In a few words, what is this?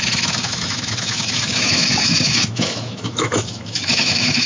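rubbing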